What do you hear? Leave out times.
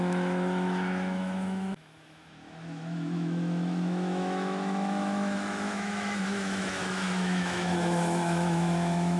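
Group A rally cars on a hill climb, one after another, engines revving hard with the pitch climbing and falling back.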